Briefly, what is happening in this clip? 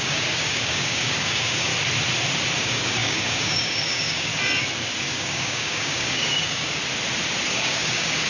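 Heavy rainstorm: rain pouring down hard in a steady, dense hiss, with the wind blowing through.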